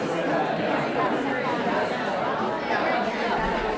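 Lecture-room audience talking in pairs all at once: many overlapping conversations blending into a steady babble of chatter.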